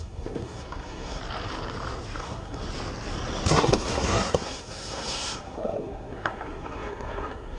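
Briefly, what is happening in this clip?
Hockey skates and goalie pads scraping and shuffling on rink ice, with scattered sharp clacks.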